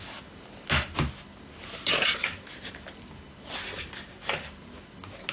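Hand kneading a crumbly dough with grated Parmesan in a plastic measuring jug: rough rustling and squeezing in short bursts, loudest around one and a half seconds in. A sharp knock comes about half a second in.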